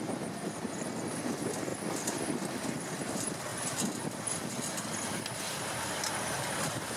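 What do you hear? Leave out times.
Open-sided safari vehicle driving on a dirt track: the engine is running under steady wind and road noise, with scattered small knocks and rattles.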